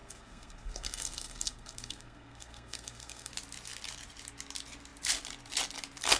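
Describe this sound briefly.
Foil wrapper of a 2022 Panini Legacy Football card pack being torn open and peeled back, crinkling.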